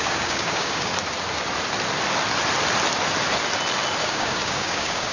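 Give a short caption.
Heavy rain falling steadily, an even hiss of rain on surfaces.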